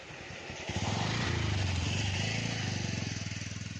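Engine of a passing motor vehicle: it comes in suddenly about half a second in, is loudest about one and a half seconds in, then fades slowly.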